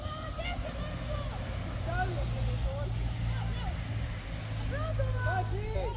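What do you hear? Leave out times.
A car driving past on a wet road.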